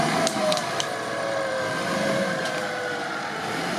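An off-road vehicle's engine running under load, its pitch slowly dropping, with a few light clicks about half a second to a second in.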